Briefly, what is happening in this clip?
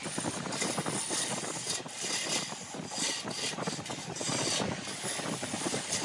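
Wood lathe turning a blank of aged grapefruit wood while a gouge cuts it: a continuous scraping, hissing cut that swells and dips as the tool moves along the piece.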